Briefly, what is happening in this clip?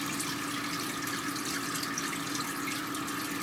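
Steady background noise: an even hiss with a low, constant hum underneath, and no distinct events.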